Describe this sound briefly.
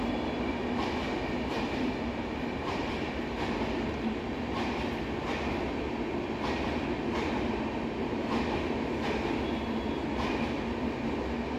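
Express train running through a station without stopping.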